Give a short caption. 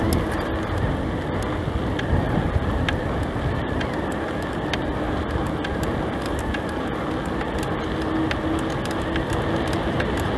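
Mountain bike rolling along a track: tyre noise and wind on the microphone with many small rattling clicks, and a steady hum that drifts a little in pitch.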